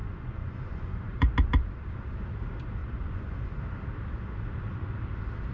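Three quick clicks, about a second in, as keys are tapped on the BYD Seal's touchscreen keyboard, over a steady low hum in the car's cabin.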